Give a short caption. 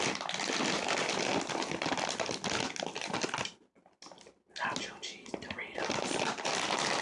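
A crinkly plastic snack bag of puffed cheese doodles being handled and rattled, in three long bouts of dense crackling with quieter stretches between.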